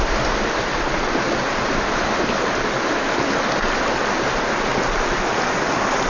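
Small mountain creek running over rocks: a steady rushing hiss of moving water.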